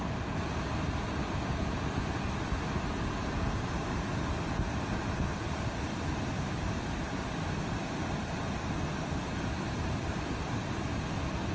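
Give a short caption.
Steady in-cabin road noise of a car driving on a slushy, snow-covered highway: a constant low rushing of tyres and engine, with a few brief small knocks.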